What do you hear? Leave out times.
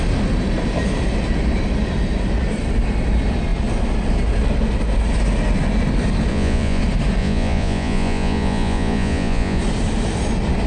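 Freight train of tank cars and covered hoppers rolling past close by: a loud, steady rumble and clatter of steel wheels on the rails.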